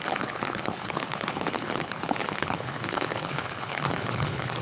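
Rain falling on a plastic tarp overhead: a steady hiss with many sharp, separate drop hits scattered through it.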